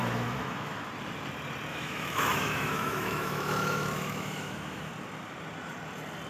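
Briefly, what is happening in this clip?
Road traffic.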